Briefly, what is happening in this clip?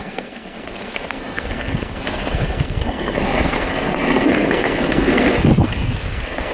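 Mountain bike running fast down a loose gravel downhill trail: the tyres crunch over stones and the bike rattles over bumps, with wind noise.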